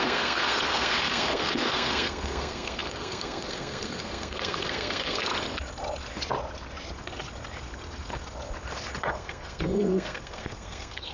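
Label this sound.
frying food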